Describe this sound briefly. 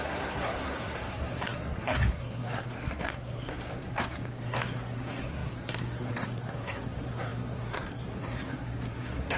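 A creek flowing steadily, a constant rush of water.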